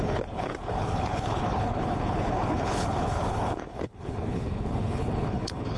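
KTM Duke motorcycle engine running under way, with wind noise on the microphone. The engine sound dips briefly twice, about half a second in and again around four seconds in.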